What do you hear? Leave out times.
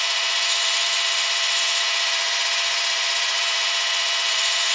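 Electric scroll saw running steadily as it cuts balsa wood booms to length.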